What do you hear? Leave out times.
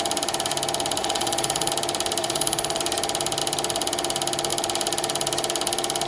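8mm cine film projector running: a steady mechanical whir from the motor and film transport.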